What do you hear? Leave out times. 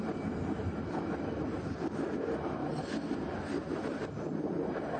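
Diesel-electric locomotive hauling a train at steady running speed: continuous engine drone and the rumble of wheels on the rails, with a few faint wheel clicks, heard from the front of the train.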